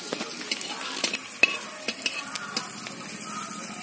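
Flat metal spatula scraping and clicking against a metal wok (kadhai), several strokes a second, as food fries with a light sizzle.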